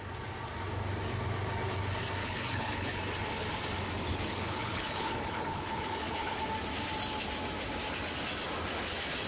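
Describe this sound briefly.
Diesel freight train.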